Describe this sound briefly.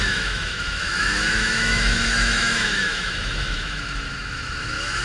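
Ski-Doo Expedition Sport 550F snowmobile's fan-cooled two-stroke twin running under way, its revs rising and falling as the throttle is worked.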